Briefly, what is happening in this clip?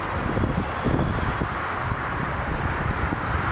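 Wind buffeting the microphone over a steady distant engine rumble.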